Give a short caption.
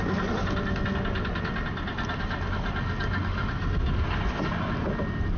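Wind buffeting a small action-camera microphone: a steady low rumble.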